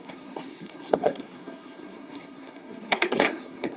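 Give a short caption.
Irregular clicks, taps and scrapes of hand work at a car's fender and wheel well.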